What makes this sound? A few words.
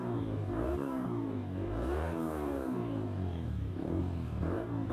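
motorcycle engine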